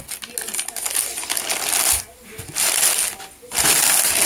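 Tissue paper crinkling and rustling in a cardboard shoebox as a shoe is lifted out, in several irregular rustles with small clicks, the longest near the end.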